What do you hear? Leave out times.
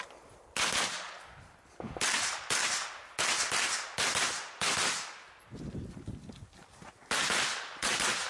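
Shots from a Nordic Components pistol-caliber carbine, fired mostly in quick pairs with short pauses between groups, a dozen or more sharp cracks in all.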